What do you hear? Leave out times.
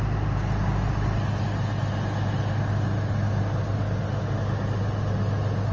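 Alishan Forest Railway DL-40 diesel locomotive's engine idling with a steady low hum.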